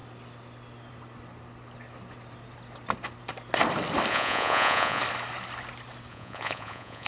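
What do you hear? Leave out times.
A large dog's feet knock a few times on a wooden dock.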